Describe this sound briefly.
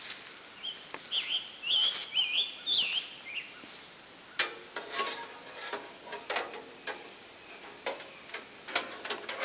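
A steel sawmill band blade for a Wood-Mizer LT15 clicking and clanking in irregular bursts as it is handled and fitted around the mill's blade wheels.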